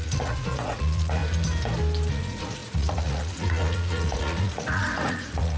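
Chopped onion and garlic sizzling in hot oil in a metal wok, with a wooden spatula stirring and scraping against the pan.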